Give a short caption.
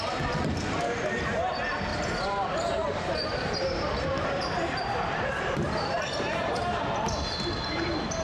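Indoor basketball game sounds in a large gym: a basketball bouncing on the hardwood court, sneakers squeaking, and players and spectators calling out over one another throughout.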